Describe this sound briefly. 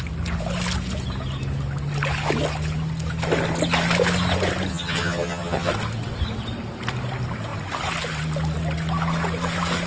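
Shallow river running over stones, with irregular splashing as a person wades through it and dips her hands in the water.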